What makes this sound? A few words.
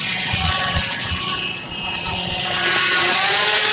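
RC aircraft motor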